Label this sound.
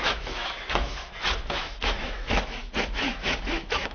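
scraping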